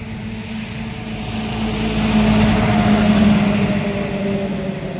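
A motor vehicle passing on the road: its engine hum grows louder, peaks about halfway through, then fades, the pitch dropping slightly as it moves away.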